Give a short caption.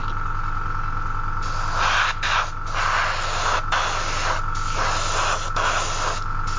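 Airbrush spraying primer in many short hissing bursts, on and off with the trigger, over the steady hum of its air compressor.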